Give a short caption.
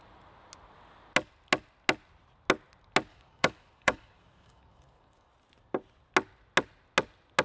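Wooden dowel hammered into a drilled hole in a log with an axe head.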